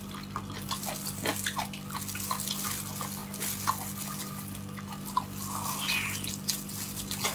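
Close-up wet chewing and mouth smacks of someone eating a sea cucumber soaked in chili oil: many small, irregular squelches and clicks.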